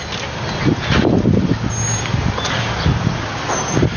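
Wind buffeting the microphone, an uneven low rumble with handling noise from the moving phone. Two brief high chirps sound faintly, one in the middle and one near the end.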